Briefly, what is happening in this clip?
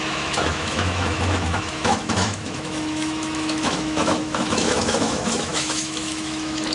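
Small hydraulic excavator running steadily, with a hydraulic whine that comes and goes as the bucket works at a brick wall.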